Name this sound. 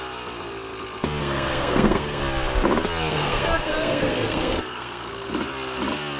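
dirt bike engine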